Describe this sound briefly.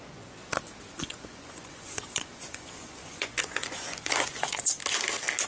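Plastic blister packaging crinkling and tearing in the hands, in short irregular bursts with scattered clicks, as a small toy part is worked out of its pack.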